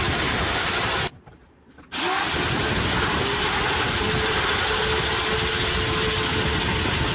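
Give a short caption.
Truper electric jigsaw sawing through a laminate flooring board: a loud, rough cutting rattle over the motor's tone.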